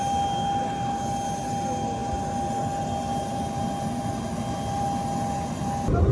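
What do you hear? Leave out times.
Steady whine of a jet aircraft engine running on the apron, a constant high tone over rushing noise.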